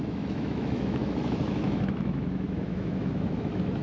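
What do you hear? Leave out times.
Motor vehicle engines running with road and wind noise, a loud, steady low rumble.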